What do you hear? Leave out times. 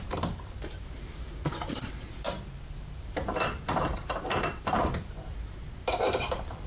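Screwdriver prying and scraping at an LED bulb clamped in a bench vise, trying to break its base off: scattered clicks, scrapes and knocks.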